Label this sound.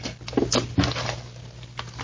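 slime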